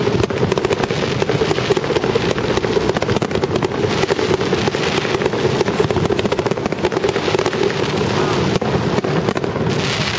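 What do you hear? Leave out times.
Fireworks display with aerial shells bursting and a dense, continuous crackle of many small pops. Crowd voices murmur throughout.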